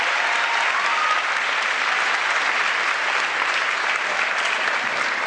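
Audience applauding, a dense steady clapping that carries on through the whole stretch.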